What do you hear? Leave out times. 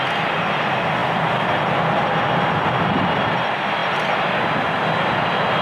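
Boeing 757-200 jet engines running as the airliner turns on the runway.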